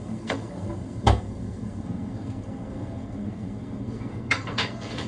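A few sharp knocks: a faint one about half a second in, a loud one just under one and a half seconds in, and a quick cluster of three near the end, over a steady low hum.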